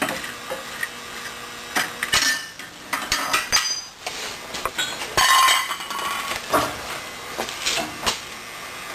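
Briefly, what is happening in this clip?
Irregular metal clinks and knocks as steel semi-elliptical leaf springs are handled and set against each other for comparison.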